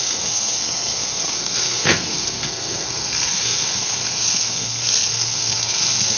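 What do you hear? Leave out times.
Barbecue-sauced chicken drumsticks sizzling on a grill grate, a steady hiss.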